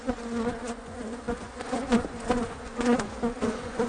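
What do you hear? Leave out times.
Many honey bees buzzing close around the microphone, a dense drone whose pitch keeps wavering. The bees are agitated from having their hive opened, with a couple of light knocks in the buzz.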